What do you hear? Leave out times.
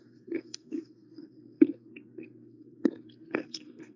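Someone chewing close to a microphone: irregular crisp crunches and clicks, over a low hum that cuts in and out.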